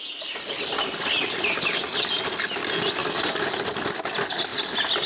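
Battery-powered toy tricycle's small motor and plastic gears rattling as it drives along, with birds chirping over it.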